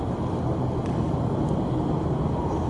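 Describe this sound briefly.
Steady road traffic: city buses and cars passing on a busy multi-lane road, a constant rush of tyre noise over a low engine hum.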